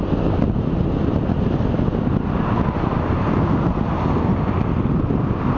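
Wind buffeting the camera's microphone while riding at speed: a steady, dense low rumble with no distinct events.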